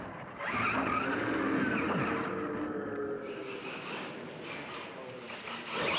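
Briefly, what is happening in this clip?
Radio-controlled scale monster trucks' motors whining, the pitch rising and falling as they rev up and back off.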